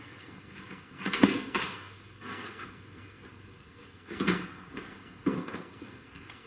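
Sheet-metal front panel of a homemade powder coating oven being handled and lifted off, thin metal clanking and rattling in four or five sudden clatters, loudest about one and a half seconds in.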